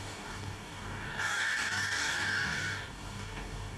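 A person imitating an animal makes one long, breathy hiss through the open mouth, a forceful exhale starting about one and a half seconds in and lasting about a second and a half.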